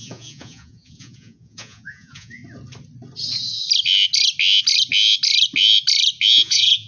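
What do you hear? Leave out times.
Asian pied starling (jalak suren) calling: a few short whistled notes.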